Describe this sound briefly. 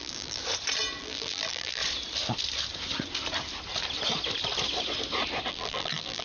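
Gordon Setter dogs and puppies scuffling and moving over dry leaves and sandy ground, giving a run of rustles and small clicks.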